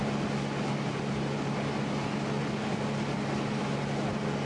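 Outboard motor of a small boat running steadily under way, a constant low drone.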